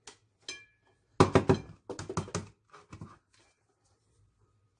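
Grinder cup being tapped and knocked to shake ground roasted flaxseed out onto a plate: a couple of light taps, then two quick clusters of sharp knocks about a second and a half and two and a half seconds in, with a few softer ones after.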